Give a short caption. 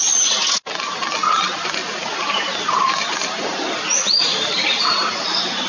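A Nilgiri sholakili (white-bellied shortwing) singing: short, high whistled notes, some rising and some falling, in scattered phrases.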